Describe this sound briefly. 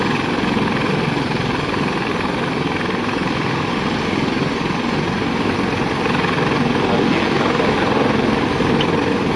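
MH-53E Sea Dragon helicopter taxiing with its main rotor turning: a loud, steady mix of rotor noise and turbine whine from its turboshaft engines, with another helicopter's rotors turning close by.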